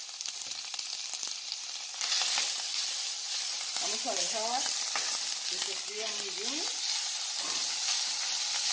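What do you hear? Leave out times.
Chopped bacon frying in a stainless steel pan, sizzling with scattered crackling pops as its fat renders.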